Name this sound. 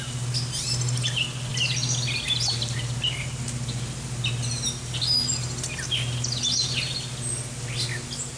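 songbird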